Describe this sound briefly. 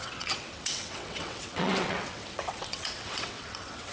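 Scattered metal clicks and clinks of a 16 mm spark plug socket on an extension being worked in the engine's spark plug wells while the old plugs are removed.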